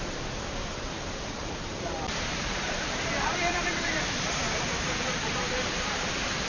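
Steady rushing noise of a waterfall cascading over rocks. It becomes louder and brighter after a cut about two seconds in.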